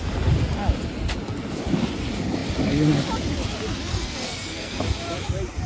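Wind buffeting the microphone, a steady low rumble, with faint voices of people on the slope.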